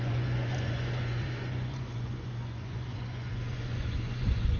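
A vehicle's engine running steadily and fading as it pulls away, over a haze of outdoor noise, with a few low thumps near the end.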